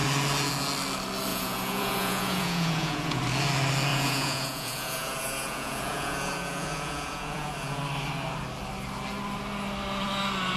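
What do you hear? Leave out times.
Cadet racing karts' small two-stroke engines at high revs, their pitch falling and rising again and again as the karts go through the corners.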